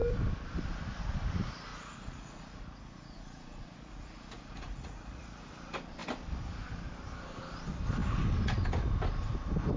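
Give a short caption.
1/10-scale front-wheel-drive touring cars racing around an asphalt RC track, with faint high motor whines rising and falling.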